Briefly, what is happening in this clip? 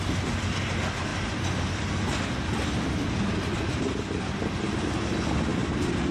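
Norfolk Southern freight train passing close by.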